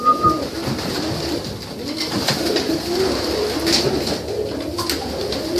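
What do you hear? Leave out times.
Racing pigeons cooing in a loft.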